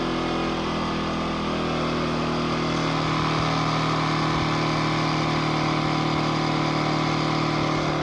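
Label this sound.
ATV engine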